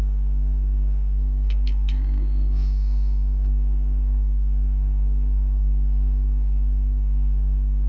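Steady electrical mains hum in the recording, with a few short computer mouse clicks about two seconds in.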